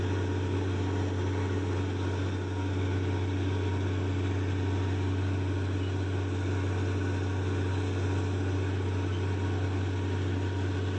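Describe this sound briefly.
Truck-mounted borewell drilling rig's engine running at a steady low drone, without change.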